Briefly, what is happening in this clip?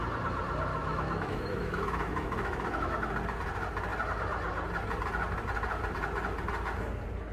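Car starter clicking rapidly, 'tec tec tec'.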